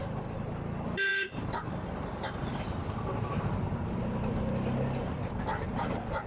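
Street traffic with vehicle engines running, and one short vehicle horn toot about a second in.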